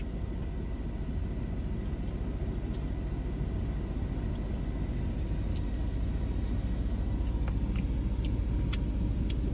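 Steady low rumble of a car heard from inside the cabin, with a few faint light clicks in the second half.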